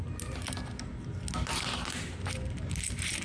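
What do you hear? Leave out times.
Roller chain and steel tube of a homemade chain wrench clinking and rattling as they are handled on a metal worktop, with sharp irregular clicks throughout.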